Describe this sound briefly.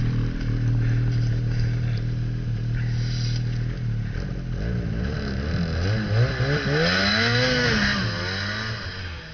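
Snowmobile engine running at a steady idle.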